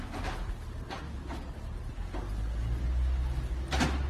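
City street traffic: a steady low rumble, with a few short knocks and scuffs of footsteps on the pavement, the strongest at the very start and another near the end.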